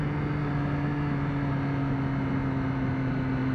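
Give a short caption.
Motorcycle engine heard from the rider's seat with wind rush: it cruises with a slowly falling tone.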